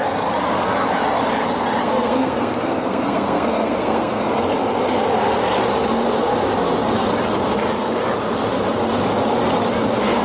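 A pack of V8-powered BriSCA F1 stock cars racing, their engines merging into a steady, dense din.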